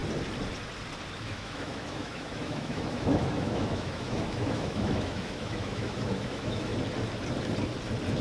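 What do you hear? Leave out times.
Steady heavy rain falling.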